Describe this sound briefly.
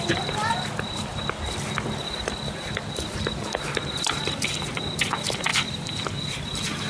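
Shallow water sloshing and splashing around wading legs and a wooden dinghy's hull as the boat is walked in and hauled onto its trailer.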